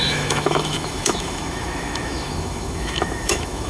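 A few sharp clicks while a CRT tester is worked, the clearest about a second in and near the end, over a low steady hum.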